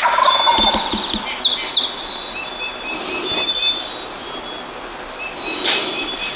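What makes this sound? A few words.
turkey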